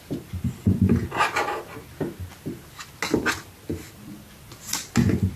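Playing cards being flipped off a deck and laid face up on a table: faint scattered taps and card slides, with a few sharper clicks.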